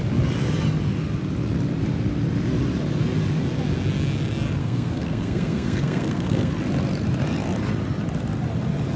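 Many small motorcycle engines, dirt bikes and minibikes, running at once in a dense, steady mix of engine noise.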